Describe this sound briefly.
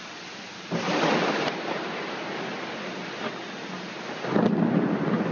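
Heavy tropical downpour hissing steadily.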